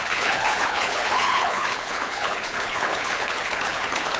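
Audience bursting into loud applause all at once, dense clapping with a few shouts and cheers over it in the first couple of seconds.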